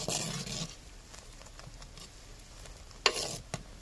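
A metal ladle stirring frothy, boiling mung dal in a clay pot, with a hiss of bubbling that is busier in the first second. There is a short, sharp scrape of the ladle about three seconds in.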